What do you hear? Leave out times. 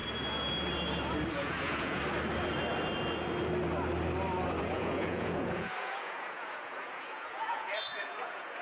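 Road traffic beside an open ground.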